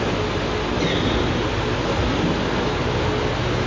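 Steady rushing background noise with a faint low hum, no speech.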